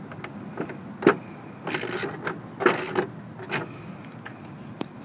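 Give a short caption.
Handling noises: scattered sharp clicks and taps, with two short stretches of rustling and knocking.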